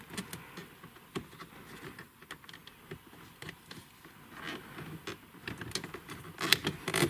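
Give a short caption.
Plastic trim panels being handled and pressed into place around a car radio in the dashboard: scattered light clicks and taps.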